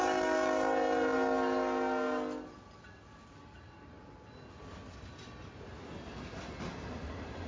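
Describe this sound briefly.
Diesel freight locomotive's chime air horn sounding a string of blasts as it approaches: three blasts.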